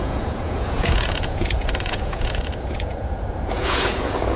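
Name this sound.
breathing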